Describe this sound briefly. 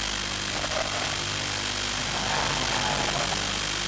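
FPV quadcopter motors and propellers running, over a steady hiss.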